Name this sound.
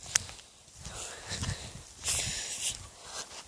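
footsteps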